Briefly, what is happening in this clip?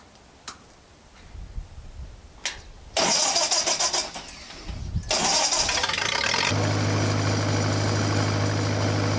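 Lincoln SA-200 Pipeliner engine-driven welder being started: a few loud rough bursts.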